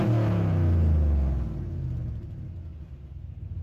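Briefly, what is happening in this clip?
Chevrolet Silverado V8 running with no exhaust pipe or muffler after the catalytic converters, loud at idle.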